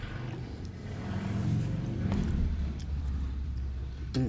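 Low rumble that swells and then fades over a few seconds, like a road vehicle passing by.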